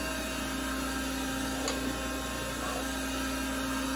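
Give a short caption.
DoALL surface grinder running, its spindle spinning the grinding wheel with a steady hum while the automatic table feed carries the work back and forth; the wheel is still clear of the part, not yet grinding.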